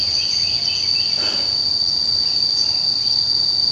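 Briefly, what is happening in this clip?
Insects calling: a steady, high-pitched drone that holds one pitch throughout, with scattered shorter chirps and a few brief knocks over it.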